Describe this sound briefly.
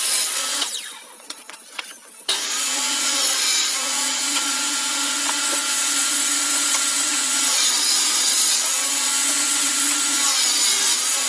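Table saw ripping MDF: a steady blade whine over cutting noise, its pitch sagging briefly and recovering a few times as the board is pushed through.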